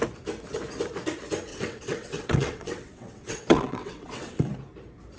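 Packaging being handled on a table: irregular rustling and tapping of card and plastic, with one sharp knock a little under three and a half seconds in.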